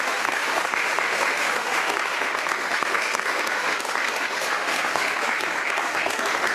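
An audience applauding steadily after a lecture, a dense patter of many people clapping.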